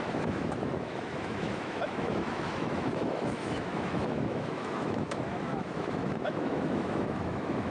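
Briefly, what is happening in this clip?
Outdoor field ambience: indistinct voices of boys and a coach talking at a distance.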